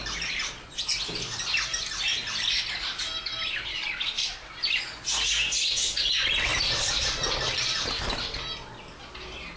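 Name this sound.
cage birds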